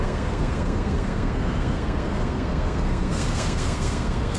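Steady low rumble of road traffic around an airport bus area, with a brief hiss about three seconds in and a thin high tone starting near the end.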